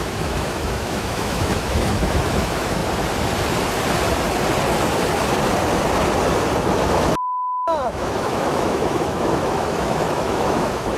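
Heavy rain and gusting wind battering a tent in a storm, a dense, unbroken rush of rain and wind noise. A short censor bleep cuts in about seven and a half seconds in.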